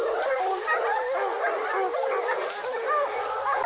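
A pack of bear hounds baying together at a treed black bear: many drawn-out calls overlapping without a break. It is the steady chorus hounds give when they have a bear treed.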